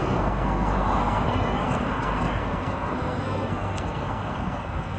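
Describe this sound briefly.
A large bonfire of stacked logs burning, a steady rushing noise with scattered sharp crackles, under indistinct voices of people talking.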